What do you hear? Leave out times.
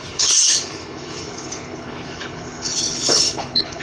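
Steel spatula scraping and clinking against a nonstick pan and a steel bowl as dry-roasted panch phoron seeds are scraped out. There are two longer scrapes and a sharp clink near the two-thirds mark.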